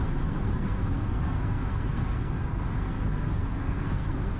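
Diesel locomotive hauling ballast hopper wagons, heard as a steady low rumble as the slow work train moves away.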